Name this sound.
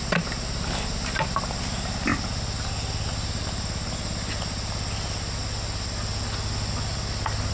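digging tool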